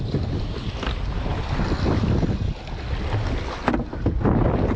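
Wind rumbling on the microphone aboard a small fishing boat, with a few sharp knocks about four seconds in.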